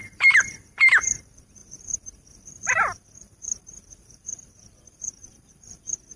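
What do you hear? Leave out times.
Female grey francolin calling.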